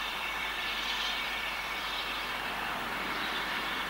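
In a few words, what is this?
steam locomotive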